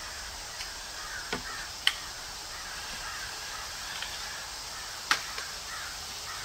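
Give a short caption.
Crow cawing.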